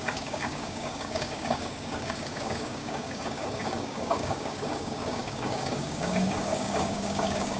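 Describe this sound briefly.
LG VC2 front-loading washer-dryer in its final rinse: the drum tumbles a soaked double duvet, with water sloshing and splashing. Under it, a steady hum from the spray-jet pump switches on and off.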